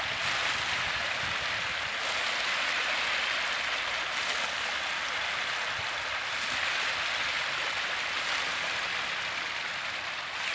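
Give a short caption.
Hundreds of catfish thrashing and splashing at the surface of a crowded pond in a feeding frenzy as feed is scattered onto them: a steady, rain-like hiss of countless small splashes.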